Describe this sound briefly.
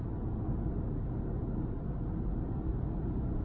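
Steady low rumble of a car driving at road speed, heard from inside the cabin: engine and road noise with no sudden events.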